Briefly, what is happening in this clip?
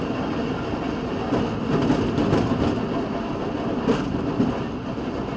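Small engine of a rail speeder (track motorcar) running as it rolls slowly over yard track.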